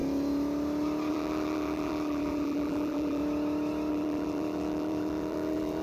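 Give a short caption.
Dodge Challenger Hellcat's supercharged V8 doing a burnout.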